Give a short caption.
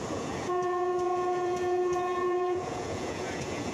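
Indian Railways electric locomotive and its express coaches rolling past close by as the train pulls in, a steady dense rumble of wheels on rail.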